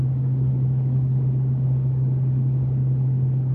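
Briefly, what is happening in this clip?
Steady drone inside a Dodge Dakota pickup's cab at highway speed: engine and road noise with a strong, even hum.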